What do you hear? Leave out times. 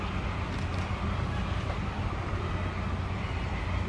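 Steady low background rumble with a hiss over it, even throughout, with no distinct event standing out.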